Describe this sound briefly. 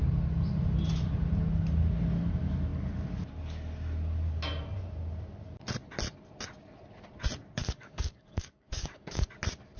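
Stick (arc) welding on a steel square-tube frame.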